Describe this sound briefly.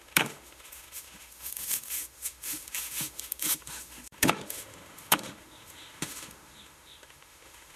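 Cleaver chopping on a wooden chopping board: irregular sharp chops, some single and some in quick runs, cutting lemongrass stalks and a fibrous root.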